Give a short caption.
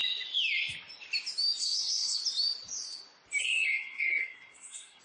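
Small bird chirping and twittering in short runs of quick, high notes, one run after another with brief gaps.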